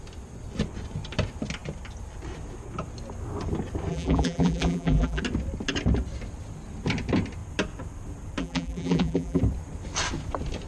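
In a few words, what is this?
hand tools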